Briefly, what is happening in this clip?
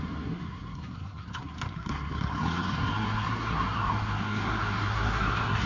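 Kubota farm tractor's diesel engine running steadily as the tractor works the soil with its front blade, with a thin whine over the engine's low drone.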